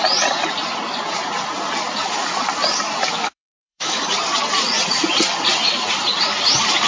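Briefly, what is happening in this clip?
Birds chirping, many short rising chirps, over a steady outdoor background hiss.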